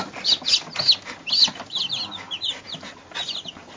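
A box of baby chicks peeping: many short, high-pitched chirps overlapping, several a second.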